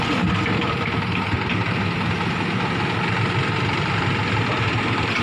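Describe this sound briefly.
Diesel engine of a Hitachi hydraulic excavator running steadily as it loads a dump truck, with the truck idling underneath.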